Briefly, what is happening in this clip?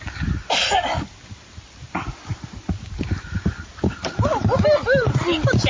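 A pony's hooves thudding on grass as it canters, heard throughout.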